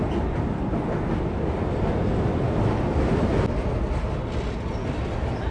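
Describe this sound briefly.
Brahmaputra Mail express train running over the Ganga.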